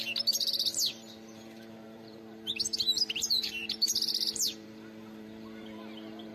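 European goldfinch singing two phrases of rapid, high twittering and trills, the first ending about half a second in and the second from about two and a half to four and a half seconds in. A steady low hum runs underneath.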